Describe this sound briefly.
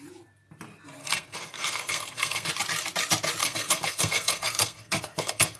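Wire balloon whisk beating eggs and sugar by hand in a plastic bowl.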